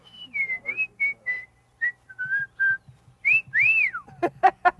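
Emus giving high whistling calls: a run of short whistled notes stepping down in pitch, then a longer whistle that rises and falls. Near the end comes a rapid series of short, harsh pulsed calls.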